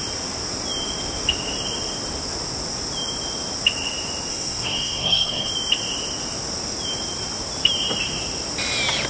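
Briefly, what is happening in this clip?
Steady high-pitched insect chorus of crickets.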